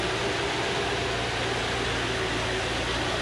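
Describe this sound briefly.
Engine of a small truck loaded with acacia logs, running steadily under load as it climbs a steep dirt track, with a deep, even hum.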